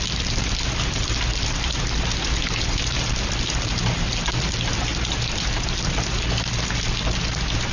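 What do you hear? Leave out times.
Steady rainfall, a dense hiss of many small drops landing, with a faint steady low hum underneath.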